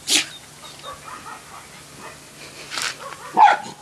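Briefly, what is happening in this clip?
Dogs barking.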